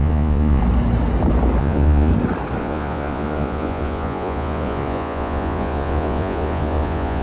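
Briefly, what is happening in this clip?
Fountain jets splashing into a stone basin as a steady rush of falling water, over a constant low engine hum of street traffic.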